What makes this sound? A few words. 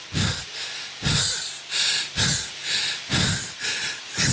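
breathing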